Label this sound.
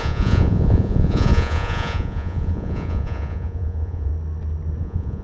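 hose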